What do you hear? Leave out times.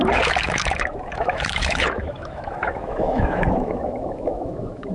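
Churning water and bubbles recorded with the camera submerged in a waterfall's plunge pool: muffled rushing and gurgling with irregular knocks and splashes.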